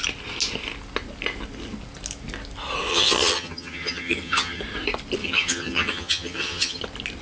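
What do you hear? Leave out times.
A person eating ground-meat soup by the spoonful close to the microphone.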